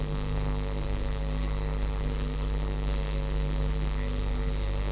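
Steady electrical mains hum from the stage PA system with its microphones open: a low, unchanging buzz with a ladder of overtones and a light hiss above.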